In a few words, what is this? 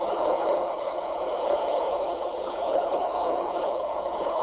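dolphin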